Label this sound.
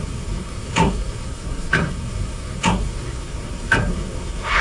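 clock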